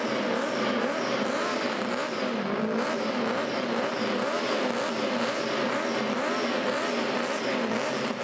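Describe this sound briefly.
McLaren Honda MP4/4's 1.5-litre turbocharged Honda V6 running while the car stands still, a steady loud engine note whose pitch wavers slightly.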